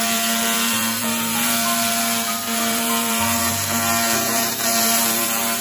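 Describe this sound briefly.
Handheld fiber laser cleaning head ablating rust from a steel plate: a steady hiss with a fine crackle as the beam sweeps the surface.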